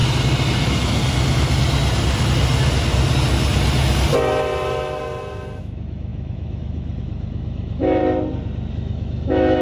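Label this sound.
freight train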